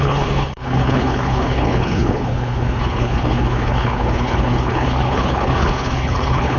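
Snowmobile engine running steadily under way, heard from the rider's own machine, a loud even drone. A short dropout breaks it about a second in.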